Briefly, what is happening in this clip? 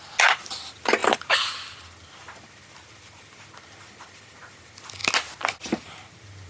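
Objects handled close to the microphone: a few sharp knocks and clatters in two clusters.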